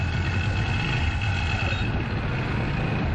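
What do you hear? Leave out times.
Street traffic noise with a steady low rumble of vehicle engines. Higher tones rise above it a few times.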